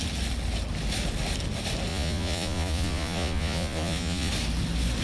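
Cat crunching dry kibble close up: an irregular run of crisp crunches over a steady low rumble.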